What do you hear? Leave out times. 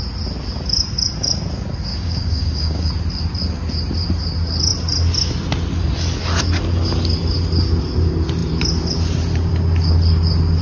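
Crickets chirping steadily in quick pulsing trills.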